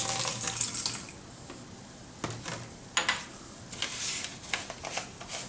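Liquid pouring into a plastic jug for about a second and a half, followed by a few light knocks and clicks as the plastic jugs and lab glassware are set down and handled.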